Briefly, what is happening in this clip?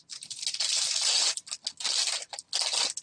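Trading cards and their packaging being handled.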